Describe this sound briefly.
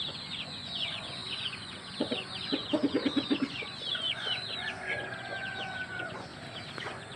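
A brood of chicks peeping without pause, many short falling high peeps overlapping, with hens clucking now and then among them.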